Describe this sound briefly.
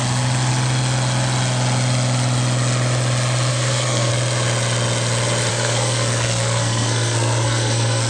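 International Harvester turbo diesel tractor engine running flat out under full load, a loud steady drone as it drags a weight-transfer pulling sled.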